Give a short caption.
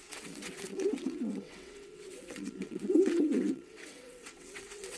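Pouter pigeons cooing.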